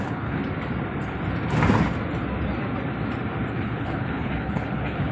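Airport apron shuttle bus driving, a steady run of engine and road noise heard from inside the cabin, with a brief louder knock about one and a half seconds in.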